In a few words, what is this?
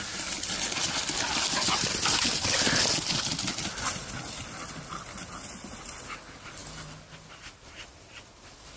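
footsteps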